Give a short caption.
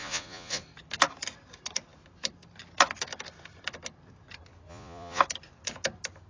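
Metal spanner clinking and clicking on the positive battery terminal clamp as its nut is tightened: sharp metallic clicks at irregular intervals.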